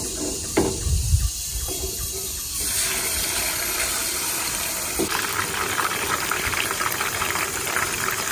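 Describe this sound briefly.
Chicken coated in yellow spice paste deep-frying in hot oil in a frying pan.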